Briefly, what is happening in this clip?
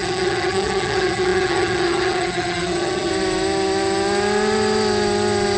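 Mini quadcopter's electric motors and propellers whining, heard from the camera on board.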